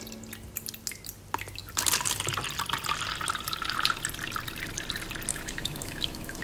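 Liquid pouring and trickling into a paper cup, starting about one and a half seconds in and running on steadily.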